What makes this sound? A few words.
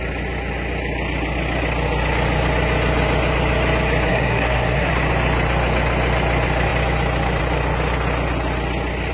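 bus engine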